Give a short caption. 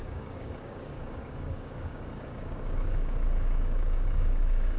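Jeep SUV driving slowly down a rutted dirt trail, heard from the hood as a heavy low rumble of engine, tyres and wind on the microphone that swells and drops several times.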